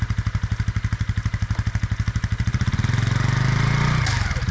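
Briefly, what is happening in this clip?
Four-wheeler (ATV) engine running steadily, its pitch dipping and coming back up a few times as the throttle changes.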